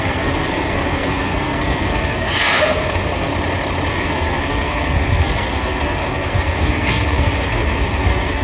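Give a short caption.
Fire engine's diesel engine idling.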